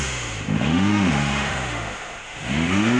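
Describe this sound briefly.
Suzuki Katana 4x4's turbocharged 1600cc engine revving hard under load in deep mud, its pitch rising and falling several times as the throttle is worked.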